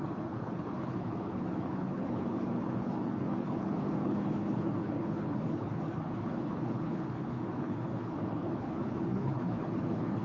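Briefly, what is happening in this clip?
Fiat 500 TwinAir's two-cylinder engine, heard from inside the cabin while driving. It runs steadily.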